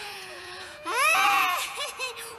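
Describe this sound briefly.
A woman crying out in a long, wavering wail that falls away.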